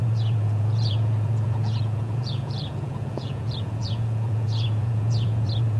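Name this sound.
osprey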